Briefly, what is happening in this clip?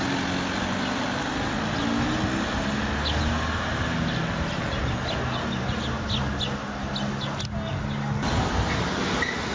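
Street traffic: a motor vehicle's engine running over steady road noise.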